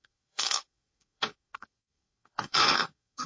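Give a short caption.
A series of short scraping noises, about eight of them, each cutting in and out abruptly with dead silence between, as if the audio is gated or dropping out.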